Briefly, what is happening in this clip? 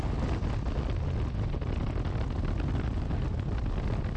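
Motorcycle riding at speed: steady engine and road noise under heavy wind buffeting on the microphone.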